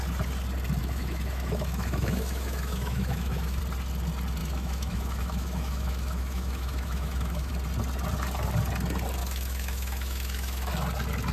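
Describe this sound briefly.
Water from a hose gushing into a blocked drain inspection chamber, flushing the standing water away.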